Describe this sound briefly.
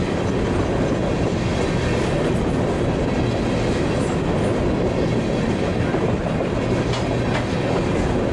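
Freight train cars rolling past at close range: a loud, steady rumble of steel wheels on rail, with scattered clicks and clatter as the wheels cross rail joints.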